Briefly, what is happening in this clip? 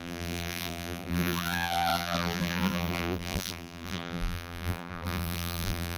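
A zip pulled in a few short runs, each a brief whirring pull, with rustling of nylon tent or sleeping-bag fabric throughout.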